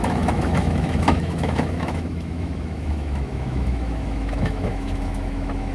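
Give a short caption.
Car baler's hydraulic power unit running under load as it crushes a car body.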